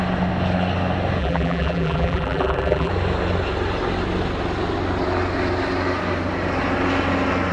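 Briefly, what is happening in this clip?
Large turbine helicopter lifting off and climbing overhead: a steady rotor thrum with engine noise that holds an even loudness throughout.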